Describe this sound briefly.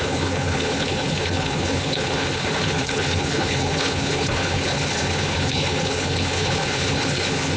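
Chicken ham pieces sizzling in a frying pan over a gas burner.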